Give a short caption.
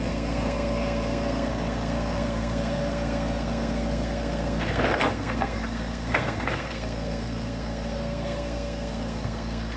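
Diesel engine of a Hitachi Zaxis 70LC tracked excavator running steadily while it works, with a few sharp knocks and clunks of logs being shifted.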